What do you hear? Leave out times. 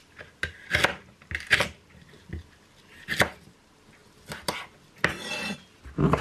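A wooden spoon tossing cucumber pieces in a glass bowl, with repeated, irregular sharp clinks and knocks of the spoon against the glass.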